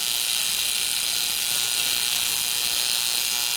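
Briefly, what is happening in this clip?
AC TIG welder buzzing steadily while it welds the aluminum crankcase, a constant electric hum with a raspy upper edge.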